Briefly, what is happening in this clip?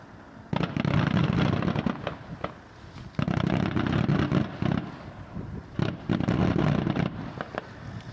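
Daytime aerial fireworks going off in repeated volleys.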